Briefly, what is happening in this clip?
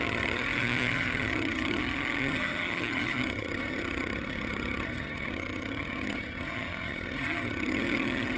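Honda dirt bike engine working up a steep sandy hill climb, its note rising and falling with the throttle.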